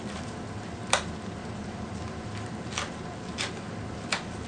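Scissors cutting through a duct tape dummy, four sharp snips: one about a second in, then three close together near the end.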